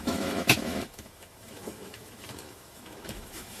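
Handling noises in a truck cab as things are moved and set down: scuffing and rustling with a sharp knock just under a second in, then fainter rustles and light ticks.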